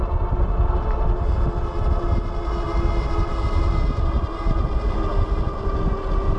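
Wallke H9 AWD e-bike's hub motors whining under way, several steady tones held together, over wind rumbling on the microphone.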